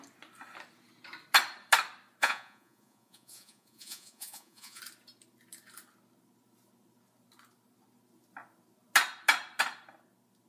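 Eggs being cracked by tapping them against the rim of a glass baking dish: three sharp taps about one and a half seconds in and another three about nine seconds in, with small clicks of shell between.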